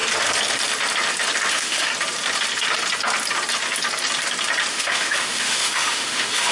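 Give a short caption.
Hot oil in an electric deep fryer sizzling and crackling steadily, set to about 350 °F, with many small sharp clicks as metal tongs lift freshly fried chicken from the wire basket.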